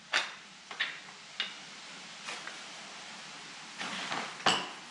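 A few light clicks and knocks as a winch's steel roller fairlead is handled, then a louder clunk near the end as it is set down on a board on the floor.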